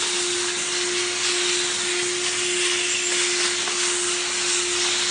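Vacuum cleaner running, its hose nozzle sucking up acrylic chips from a freshly cut sheet: a steady rushing hiss over a steady motor hum.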